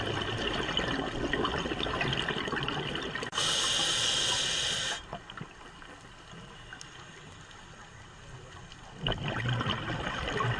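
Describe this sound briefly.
Scuba diver breathing through a regulator underwater: three long bubbling exhalations.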